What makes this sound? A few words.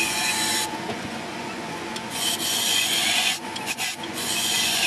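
wood lathe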